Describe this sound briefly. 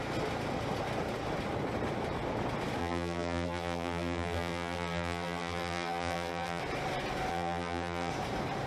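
Go-kart engine running steadily at speed, heard from onboard the kart, under a loud, constant rush of noise with a steady engine note.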